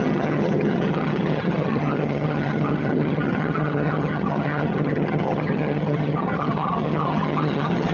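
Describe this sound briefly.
Riding noise on a moving motorbike: steady engine running with wind and road noise.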